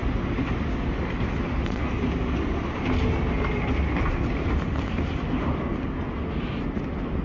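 Steady low rumble of a vehicle in motion, with scattered light clicks and rattles and a brief louder jolt about three seconds in.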